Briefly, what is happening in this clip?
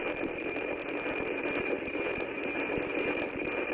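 NOAA-18 weather-satellite APT signal as heard from the receiver: a steady high tone over a hiss. It is the audio subcarrier that carries the satellite's image lines, being recorded as a picture.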